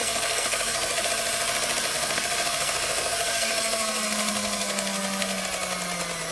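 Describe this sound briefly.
Electric food mixer motor running at a steady speed.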